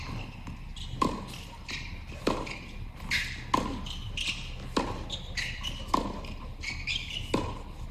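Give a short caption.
Tennis rally.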